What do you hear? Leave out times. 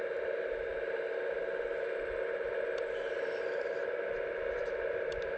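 Steady whine of a radio-controlled model excavator's hydraulic pump.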